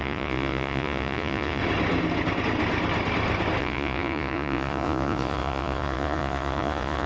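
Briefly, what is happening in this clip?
Farm tractor's diesel engine running steadily under way, a constant low drone.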